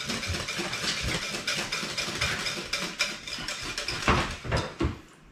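Wire balloon whisk beating mayonnaise in a bowl: a fast, continuous clatter and scrape of the wires against the bowl. It breaks into a few separate knocks in the last couple of seconds.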